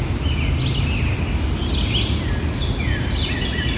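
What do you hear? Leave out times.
Woodland songbirds singing faintly, a continual overlapping stream of short chirps and trills from several birds, over a steady low background rumble.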